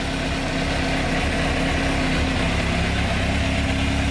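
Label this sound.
motorcycle engine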